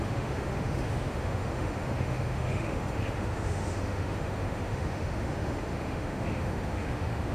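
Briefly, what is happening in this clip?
Outdoor ambience.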